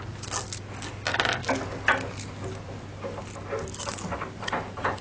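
Irregular short knocks, clicks and light scrapes as someone climbs a metal stepladder and handles things at the top of a wooden cabinet.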